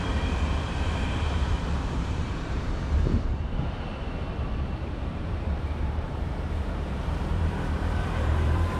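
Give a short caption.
Road traffic.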